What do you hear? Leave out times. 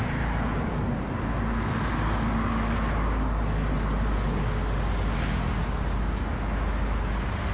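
Steady road traffic passing close by: motorbikes, cars and trucks going past, their engines and tyres rising and fading one after another.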